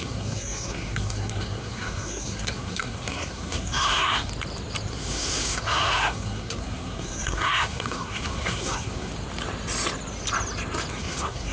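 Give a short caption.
Mouth sounds of eating cooked fish by hand.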